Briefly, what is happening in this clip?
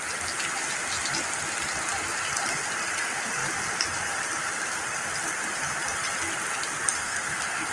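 Steady rain.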